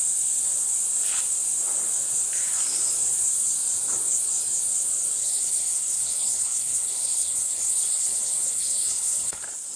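Steady, high-pitched chorus of insects buzzing with a faint pulse. It drops suddenly quieter near the end, where a couple of short ticks sound.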